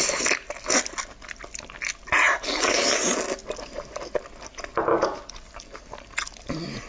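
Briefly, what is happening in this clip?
Close-up eating sounds: biting and tearing meat off a rack of lamb ribs by hand and chewing it, with irregular clicks and smacks.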